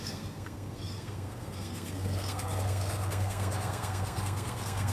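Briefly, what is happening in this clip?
Outdoor wetland ambience: a steady low hum.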